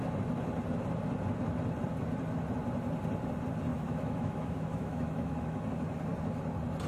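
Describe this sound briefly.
Standard TSC-513 combine harvester running under load while it cuts and threshes rice.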